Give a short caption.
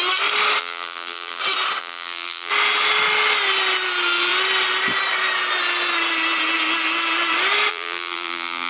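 Handheld rotary tool with a small abrasive sanding bit grinding over carved wood: a steady high motor whine that dips and wavers slightly as the bit bears on the wood, over a rough sanding hiss.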